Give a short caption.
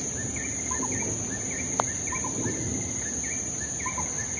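Rainforest ambience: a steady high-pitched insect drone under series of short, quick bird calls repeated throughout.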